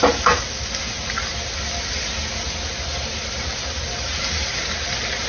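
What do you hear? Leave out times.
Meat and vegetables frying in a skillet with a steady sizzle, broken by sharp cracks of eggs being cracked open.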